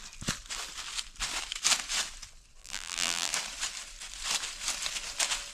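Dry leaf litter on a forest floor rustling and crunching in irregular scratchy bursts, as it is stirred and trodden.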